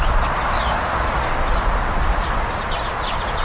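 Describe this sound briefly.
Short, scattered chirps from a small flock of sparrows and a hawfinch at a water basin.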